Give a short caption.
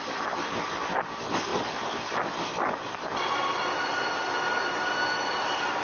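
Diesel railcar running along the line, heard from its open-air deck: steady wheel and wind noise with scattered clicks from the rails.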